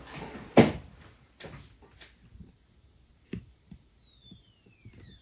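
Solid-state Tesla coil sounding as its interrupter frequency is swept: a high whistle glides steadily down in pitch, with more tones fanning out near the end. Irregular sharp snaps come through it, the loudest about a second in.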